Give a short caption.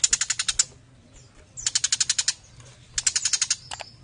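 Young tiger shrike calling in full voice.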